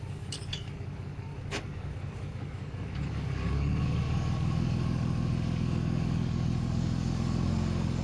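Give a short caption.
Diesel engine of heavy earthmoving machinery running.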